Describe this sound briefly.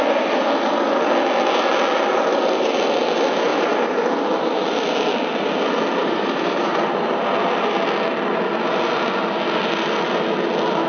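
AV-8B Harrier II's Rolls-Royce Pegasus turbofan running in slow, nose-high vectored-thrust flight: a loud, steady jet roar.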